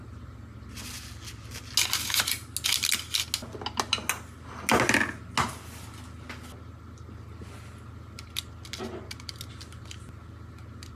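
A burst of paper crinkling and sharp clicks as a paper food liner is pressed into a plastic lunchbox. A few faint taps follow near the end as a metal spoon scoops sweet corn into it.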